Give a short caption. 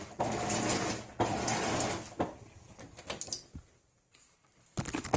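Maytag MVWX655DW1 top-load washer agitating a load of dish towels in a deep-water wash.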